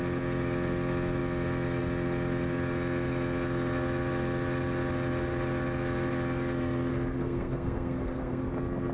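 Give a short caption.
A boat's engine running at a steady speed, a loud even drone that holds one pitch throughout.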